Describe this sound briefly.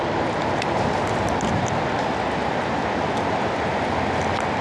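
Steady rushing of wind, with a few sharp clicks from sulphur-crested cockatoos cracking seed in their beaks.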